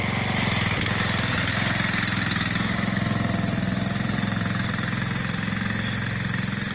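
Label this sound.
lawn mower engine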